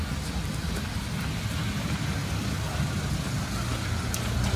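A car running: a steady low rumble of engine and road noise.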